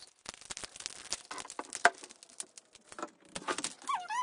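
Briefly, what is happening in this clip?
Handling noise from opening a metal Poké Ball tin: many small clicks, taps and knocks.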